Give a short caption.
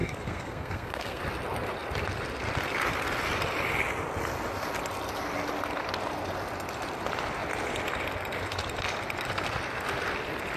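Steady wind noise on the microphone, with faint light clicks scattered through it.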